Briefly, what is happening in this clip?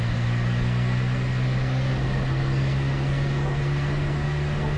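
Motorcycle engine running on the road with wind rushing past, its pitch climbing slowly as the bike picks up speed.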